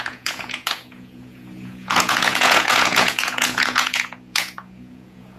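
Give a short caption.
Metallized plastic potato chip bag crinkling and crackling in the hands in several bursts with short pauses, as it is handled and opened at the top.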